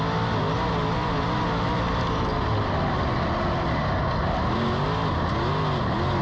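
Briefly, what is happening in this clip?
Dirt modified race car's V8 engine at racing speed, heard from inside the cockpit.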